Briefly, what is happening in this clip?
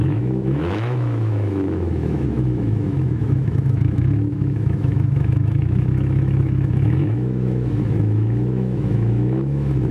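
1996 Dodge Neon's rebuilt 2.0-litre four-cylinder idling through a full SRT-4 exhaust (high-flow catalytic converter, resonator, dual 4-inch tips), heard at the tailpipes.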